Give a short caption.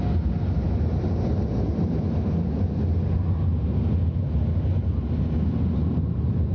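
Automatic car wash equipment running over a car, heard from inside the cabin.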